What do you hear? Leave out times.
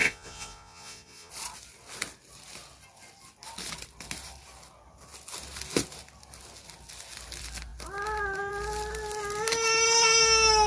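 Scissors snipping and tearing through black bubble wrap and packing tape, with plastic crinkling and irregular clicks and rustles.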